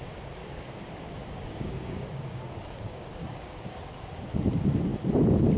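Wind rumbling on the microphone, low and steady at first, then turning loud and gusty about four and a half seconds in.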